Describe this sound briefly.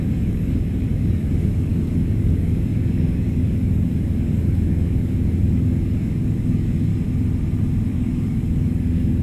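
Light aircraft's piston engine and propeller droning steadily in cruise, heard inside the cabin as a deep, even rumble.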